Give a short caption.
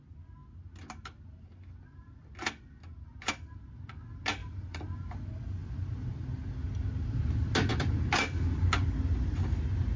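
Steel slide-bolt gate latch being worked: scattered sharp metal clicks and clacks.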